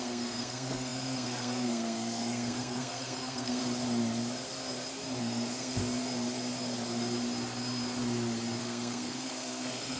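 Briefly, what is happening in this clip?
A small motor running steadily, its pitch wavering and dipping now and then.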